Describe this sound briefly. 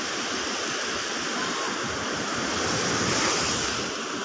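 Ocean surf breaking and washing in.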